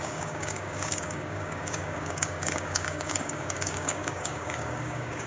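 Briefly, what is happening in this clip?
Light clicks and small handling noises from a car stereo and its box contents being handled.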